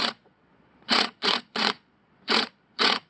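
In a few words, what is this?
power driver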